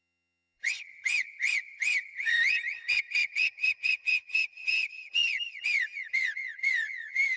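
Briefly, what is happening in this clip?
Whistling: a long run of short chirping notes, each sliding up and down in pitch.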